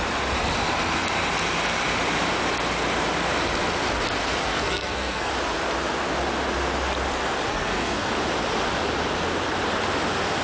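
Steady rushing of wind and surf, under the low rumble of a tipper truck's engine as it raises its body and dumps a load of sand.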